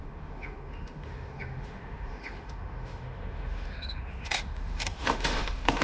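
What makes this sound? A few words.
camera shutter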